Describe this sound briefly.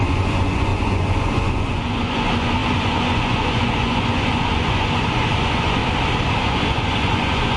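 Antonov An-225 Mriya's Progress D-18T turbofan engines running at high thrust for the takeoff roll.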